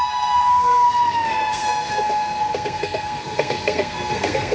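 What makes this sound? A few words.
train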